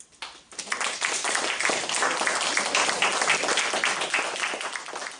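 Audience applauding, starting about half a second in after a short hush and tailing off near the end.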